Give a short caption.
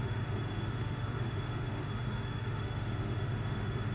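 Aquarium air pump humming steadily, with a thin high whine above the hum.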